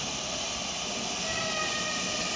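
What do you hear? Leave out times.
Steam locomotive drifting slowly in towards the platform: a steady hiss of steam that grows a little louder.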